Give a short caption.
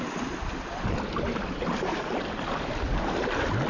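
Sea water splashing and lapping around a sea kayak as it is paddled, with wind on the microphone.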